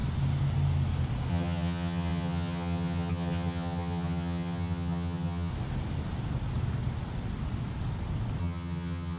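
Steady rushing outdoor background noise, with a low hum that fades out about two seconds in.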